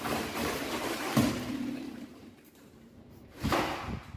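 A hand-lever plastic bottle compressor crushing a plastic water bottle: crackling, crumpling plastic for about two seconds with a sharp knock partway through, then a second knock near the end as the lever is worked.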